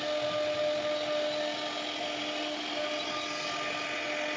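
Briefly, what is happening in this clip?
CNC router spindle running with a steady whine while its bit carves a relief design into a wooden door panel, over a hiss of cutting.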